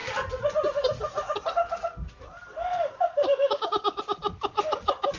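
High-pitched nervous giggling, breaking into a fast run of short laughs from about three seconds in.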